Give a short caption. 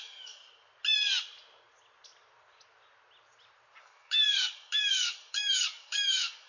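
Blue jay calling: about eighteen short, loud, repeated calls in loose groups of one to six, with fainter calling between them.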